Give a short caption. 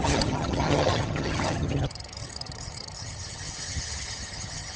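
River water sloshing and splashing into a plastic tote held down in the current.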